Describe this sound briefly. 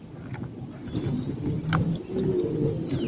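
A bird calling faintly.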